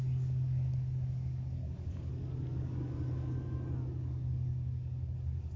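A steady low hum under a faint hiss, with a faint tone that rises and then falls about two to four seconds in.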